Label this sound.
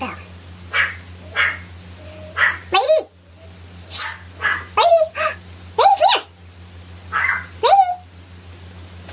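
dog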